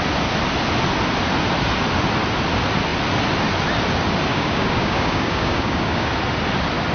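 Ocean surf breaking and washing onto a sand beach: a steady rushing noise with no breaks.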